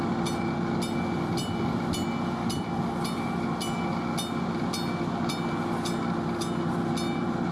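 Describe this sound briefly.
Diesel locomotive approaching at the head of a bilevel commuter train, its engine running with a steady drone.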